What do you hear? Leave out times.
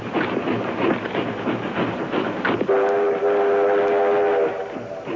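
Steam locomotive under way, its exhaust chuffing in a fast, steady rhythm.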